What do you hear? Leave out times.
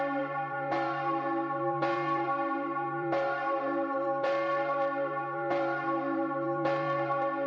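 Large bronze church bell, the Michaels-Glocke cast in 1950 by Georg Hofweber, swinging and ringing on its own, heard close up in the belfry.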